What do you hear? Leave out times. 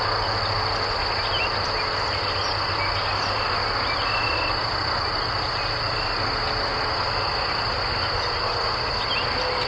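Outdoor wetland ambience: a steady high insect trill throughout, with short bird chirps scattered over it and a few soft low calls now and then.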